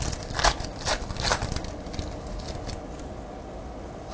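A baseball card pack's wrapper being torn open by hand: a few sharp crinkling rips within the first two seconds.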